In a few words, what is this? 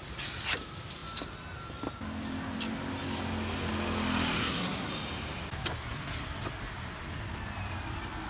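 cleaver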